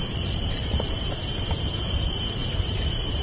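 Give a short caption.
Rainforest cicadas droning.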